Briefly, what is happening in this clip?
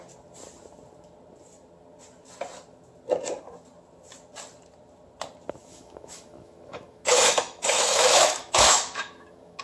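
Cordless drill-driver running bolts in, in short whirring bursts repeated several times, with small metallic clicks of parts being handled between them.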